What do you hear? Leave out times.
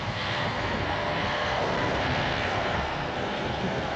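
Single-engine Cessna 208B Grand Caravan turboprop passing low overhead on landing approach.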